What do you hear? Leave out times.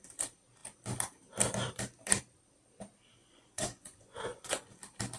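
Light, irregular metallic clicks and scratching from a lock pick working the pin stack of a Dom Plura cylinder under a tension wrench, setting the pins one at a time.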